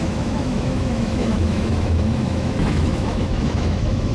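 Inside a Volvo B8RLE city bus under way: a steady low rumble of the rear-mounted diesel engine with road and tyre noise. A brief clatter comes a little under three seconds in.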